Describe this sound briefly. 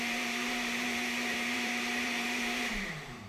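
Countertop blender motor running, whipping a thick mix of condensed milk and cream cheese.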